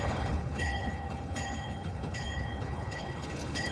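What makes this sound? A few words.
diesel locomotive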